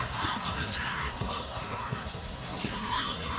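Women footballers shouting and calling to each other during play, in short high calls that rise and fall, with scattered dull thumps.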